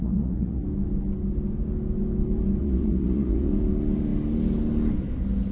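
Old Lada sedan's engine running with a steady low drone that shifts in tone about five seconds in.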